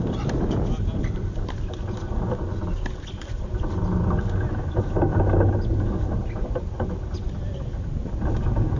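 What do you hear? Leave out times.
Steady low rumble of wind on the microphone, with scattered faint clicks.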